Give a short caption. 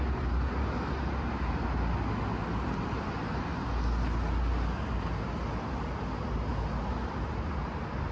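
Steady city road traffic on a busy multi-lane street: a continuous wash of engine and tyre noise.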